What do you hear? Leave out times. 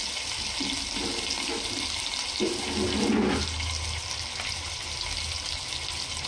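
Whole spice-coated fish sizzling steadily in oil on an iron dosa griddle, with a few sharp crackles.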